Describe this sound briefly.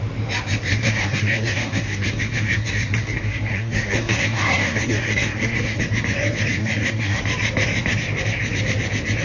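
Yellow coloured pencil scratching on notebook paper in fast back-and-forth strokes as a drawing is shaded in, with several short pauses, over a faint steady low hum.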